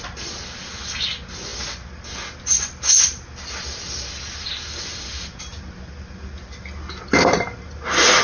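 Hand tools cleaning gasket residue off a Zenith carburetor part: a run of short scraping strokes with a couple of light metal clinks, then a sharp metal clack near the end and a brief hiss.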